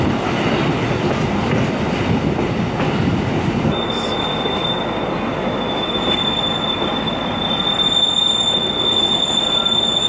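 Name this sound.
train wheels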